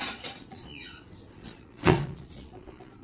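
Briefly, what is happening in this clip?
Pencil scratching on drawing paper in short strokes.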